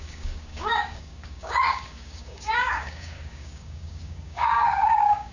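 A child's high voice in the background: short calls about one, two and three seconds in, then a longer, louder squeal about five seconds in, over a steady low hum.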